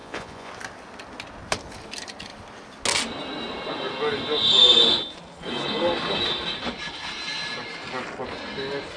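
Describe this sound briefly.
Adhesive tape being pulled and ripped.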